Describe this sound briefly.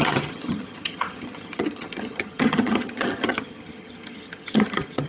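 Stiff clear plastic blister packaging and a cardboard box handled by hand: irregular clicks, taps and crinkles.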